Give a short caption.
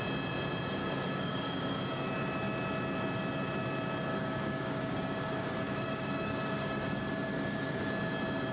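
Aerospatiale helicopter in flight, heard from inside the cabin: a steady turbine whine of several high tones over the low hum of the rotor and engine.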